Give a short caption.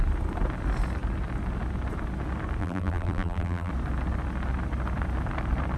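Road noise inside a moving car at expressway speed: a steady low rumble of tyres and engine with wind hiss over it.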